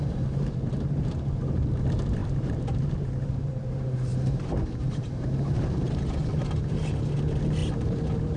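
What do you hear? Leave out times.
Pajero Mini kei 4x4's engine droning steadily inside the cabin, with tyre and road noise and scattered clicks and knocks over the rough forest road.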